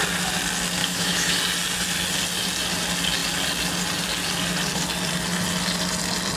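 Dried basmati rice tipped from a steel colander into hot ghee with whole spices, sizzling steadily as it fries.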